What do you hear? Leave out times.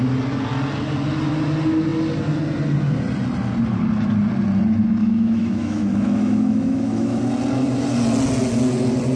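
A pack of mini-truck race engines running laps of the oval, their pitch rising and falling through the turns.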